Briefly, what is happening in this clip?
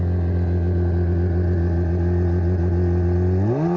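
Turbocharged Honda CBR1000RR inline-four drag bike.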